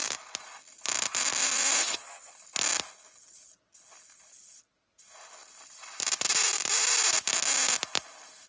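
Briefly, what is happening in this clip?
High-voltage electric arc from a flyback transformer generator jumping between two wire ends, a harsh crackling hiss.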